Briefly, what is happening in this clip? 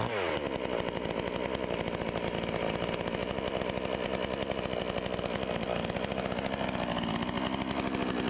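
Pinkway 63cc two-stroke chainsaw running steadily just after its first start.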